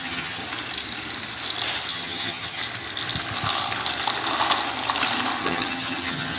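Battery-powered toy train engines running along plastic track: a steady motor whir with small clicks and rattles.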